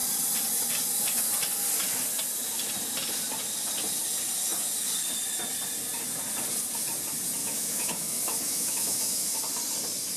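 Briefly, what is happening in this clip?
Steady steam hiss while a train of passenger coaches rolls slowly past behind a steam locomotive.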